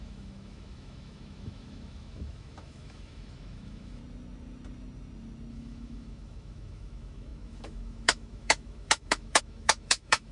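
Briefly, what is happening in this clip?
A low background rumble.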